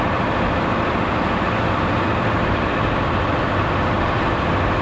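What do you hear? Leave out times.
Tractor engine running steadily while its front-loader snow bucket pushes a load of snow.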